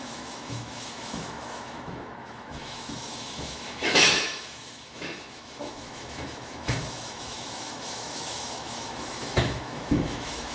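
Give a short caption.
Steady scraping and rubbing, broken by a few sharp knocks and clacks.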